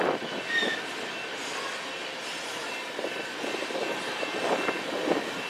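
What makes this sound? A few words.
freight train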